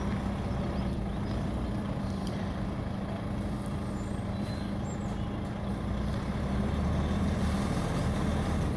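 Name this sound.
truck engine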